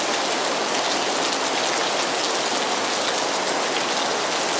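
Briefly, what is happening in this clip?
Steady rain falling on a river's surface: a dense, even hiss peppered with the ticks of single raindrops.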